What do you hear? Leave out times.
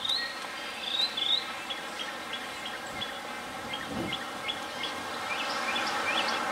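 Birds chirping.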